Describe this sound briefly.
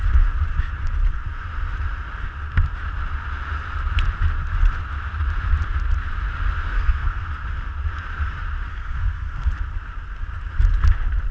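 Canyon Strive mountain bike descending a dusty dirt singletrack, heard from a helmet camera: constant low wind rumble on the microphone, steady tyre noise on the dirt, and frequent sharp knocks and rattles as the bike hits bumps.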